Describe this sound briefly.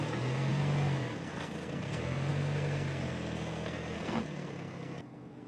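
Mercedes-Benz GLC SUV's engine running at low speed while crawling over sandy off-road humps, the revs rising and falling a few times.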